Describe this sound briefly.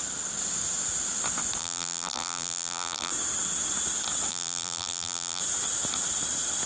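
A steady high-pitched hiss with a continuous insect-like whine.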